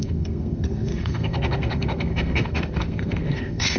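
Scratch-off lottery ticket being scratched, a rapid run of short scrapes as the coating is rubbed off one number spot.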